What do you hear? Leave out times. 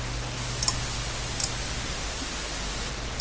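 Computer mouse clicking: about a dozen single, faint clicks at uneven intervals, over a low steady hum.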